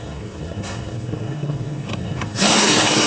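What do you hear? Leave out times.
Pneumatic impact wrench on the front drive-pulley nut of a Honda Vario scooter's CVT. A low steady hum.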